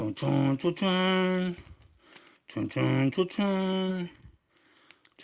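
A man singing a wordless tune to himself in two phrases, each ending on a long held note.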